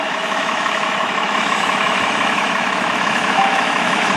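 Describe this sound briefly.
Seagrave fire engine's diesel engine running as it pulls out and drives off.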